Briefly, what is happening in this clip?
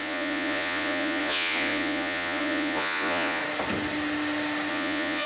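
Two high-speed router spindles on a CNC stair router spinning up to a steady whine over a rush of air, running at about 18,000 rpm.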